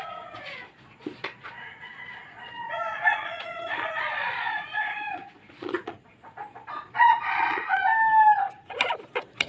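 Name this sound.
rooster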